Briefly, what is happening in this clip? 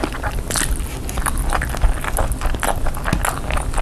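Close-miked biting and chewing of roasted leg of mutton eaten by hand: a steady run of short wet mouth clicks and smacks.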